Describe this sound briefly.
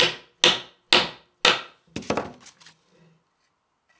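Wooden mallet striking the blue-taped metal ferrule end of a wooden axe handle, driving the ferrule on as a tight drive-in fit: one light tap.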